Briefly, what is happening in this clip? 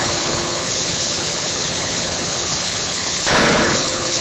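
Electro-hydraulic forging hammer striking a red-hot workpiece.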